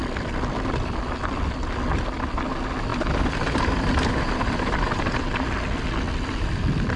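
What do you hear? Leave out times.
Mountain bike rolling fast over a rocky gravel trail: a steady rush of wind buffeting the microphone mixed with tyre rumble, with a few sharp knocks from the bike over rocks.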